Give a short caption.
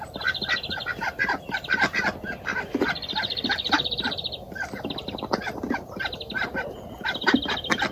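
A small flock of domestic ducks dabbling and pecking close by, with many quick bill clicks and snaps and low, soft quacking and chatter.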